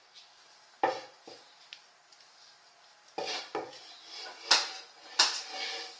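Wooden balance board rocking under a standing baby, its edge knocking on the tiled floor in a series of sharp clacks, a couple about half a second in and more, louder ones in the second half.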